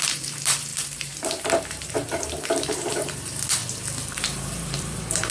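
Mustard seeds, urad dal and curry leaves frying in hot oil in a small steel kadai: a sizzle broken by many scattered sharp pops and crackles as the seeds splutter, over a steady low hum.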